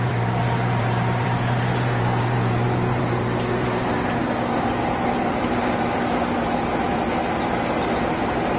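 Microwave oven running: a steady hum and fan noise. A low hum in it drops out about four seconds in.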